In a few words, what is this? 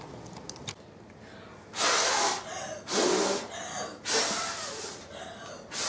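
gasping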